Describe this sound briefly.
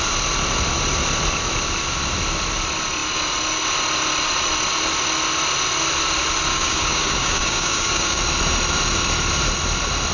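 Syma S022 Chinook toy R/C helicopter in flight, its small electric motors and rotors whining steadily at close range, the pitch wavering slightly, over a low rumble of air.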